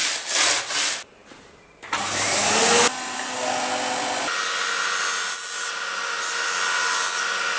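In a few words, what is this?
sanding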